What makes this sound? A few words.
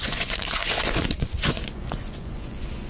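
card pack wrapper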